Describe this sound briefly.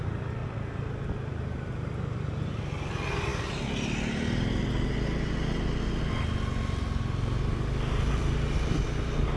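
Small Yamaha motor scooter engine running while it is ridden, with wind noise on the microphone and other traffic passing.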